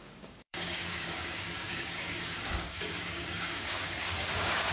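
Water running from the tap into a bathtub: a steady rush that starts suddenly under a second in and grows louder toward the end.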